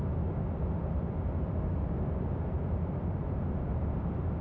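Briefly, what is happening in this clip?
Steady low cabin drone of an Embraer E195 airliner in flight: its twin GE CF34-10E turbofans and the airflow, heard from inside the cabin.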